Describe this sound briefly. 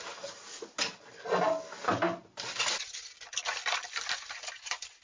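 Unpacking a small benchtop bandsaw: polystyrene packing blocks and a cardboard box scraped, rustled and pulled away from the machine, with irregular knocks and rattles as the metal saw is lifted and set down.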